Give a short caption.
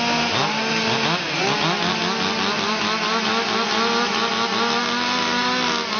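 Several two-stroke chainsaws run at once, revving up and down as the competitors cut the pegs off poles during limbing.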